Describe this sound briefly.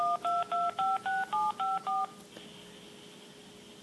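Cordless phone handset: two short key beeps.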